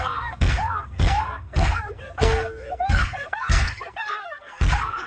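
A rapid series of punches or slaps landing on a body, about eight hits spaced a little over half a second apart with a longer pause before the last one. Short, pained yelps sound between the hits.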